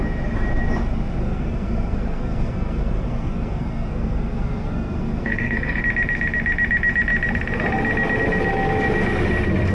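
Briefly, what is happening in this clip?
Elizabeth Line Class 345 train doors.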